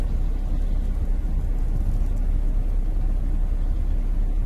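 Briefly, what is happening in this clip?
Blizzard wind buffeting the microphone: a steady, deep rumble with no distinct engine note.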